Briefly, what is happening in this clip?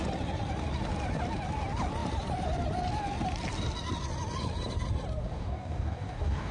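Electric motor and gear drivetrain of a 1/10-scale FTX Hi-Rock RC crawler whining, the pitch rising and falling with the throttle as it crawls over loose rock.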